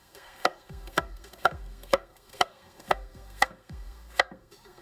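Large chef's knife chopping a vegetable marrow into large cubes on a wooden cutting board: a steady run of about nine sharp knocks of the blade on the board, roughly two a second.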